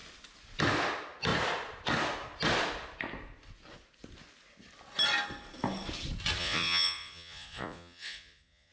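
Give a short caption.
Small sledgehammer striking the bent sheet steel of a salt spreader to straighten it.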